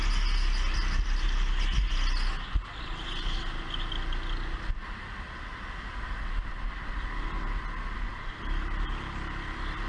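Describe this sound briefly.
Go-kart driven at speed, its motor note rising and falling through the lap over a loud, steady low rumble.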